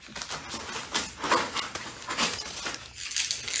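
Newspaper spread on the floor rustling and crinkling in irregular scuffs as a Labrador puppy moves about on it.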